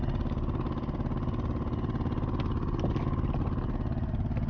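A steady, low engine drone that holds an even level throughout, with a few faint ticks over it.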